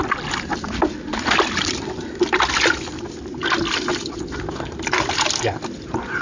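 Water splashing and sloshing in a plastic bucket as a sugarcane stalk is scrubbed by hand in it, in irregular splashes.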